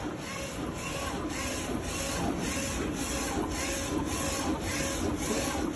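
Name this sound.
printer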